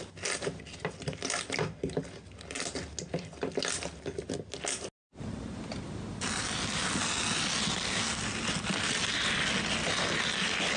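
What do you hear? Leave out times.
Slime being kneaded, squeezed and stretched by hand, with sticky crackling pops and tearing sounds.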